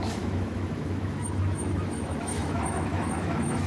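Gas stove burner running under a steel cooking pot: a steady low rumble with a hiss.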